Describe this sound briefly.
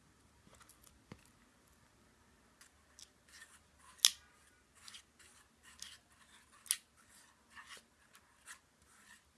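Silicone spatula stirring sugar syrup in a nonstick saucepan: scattered light clicks and short scrapes against the pan.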